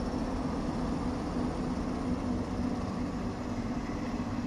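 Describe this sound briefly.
Electric locomotive hauling a train of passenger coaches, running with a steady hum that fades as the train draws away.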